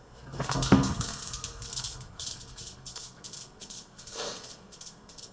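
Steel balls of a Newton's cradle knocked about by a kitten: a loud knock about a second in, then a fast, irregular run of metal clicks that thins out over a couple of seconds. A short kitten's cry comes near the end.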